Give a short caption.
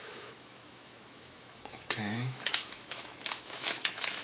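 Plastic courier mailer crinkling and being snipped open with scissors: a run of sharp crackles and snips.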